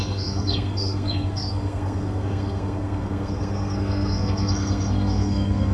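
Small birds chirping repeatedly over a steady, low mechanical hum.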